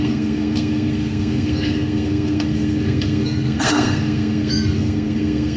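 Newborn kittens mewing in thin, high squeaks that rise and fall, several times, over a steady low hum. A short, louder burst of noise comes about four seconds in.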